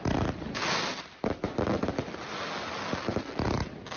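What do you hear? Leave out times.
Fireworks display.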